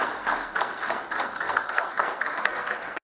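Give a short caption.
Audience applauding.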